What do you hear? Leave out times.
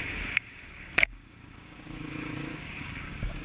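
Dirt bike engine running under throttle on a trail ride, its level rising and falling as the rider opens and closes the throttle.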